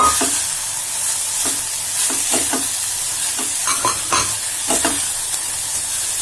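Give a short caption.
Chopped snake gourd and onions sizzling in a stainless steel pot while a spatula stirs them, with frequent scrapes and taps against the pot.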